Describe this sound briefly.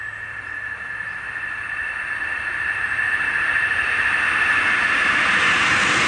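Diesel-hauled push-pull regional express train with coaches passing at speed.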